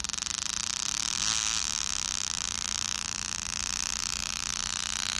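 A 555 timer oscillator clicking through a small speaker like a motorbike engine. As its variable resistor is turned with a screwdriver, the clicks speed up and within about half a second merge into a continuous harsh, hissy buzz that carries on.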